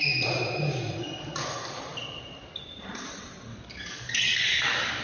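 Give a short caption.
Badminton doubles rally: about half a dozen sharp racket strikes on the shuttlecock, with short high squeaks of shoes on the court mat, echoing in a large hall.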